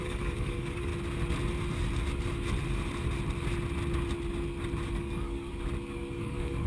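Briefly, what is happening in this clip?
Inboard diesel engines of a Severn-class all-weather lifeboat running steadily under way, a constant drone with a few held tones over the rumble of propeller wash and wind on the microphone.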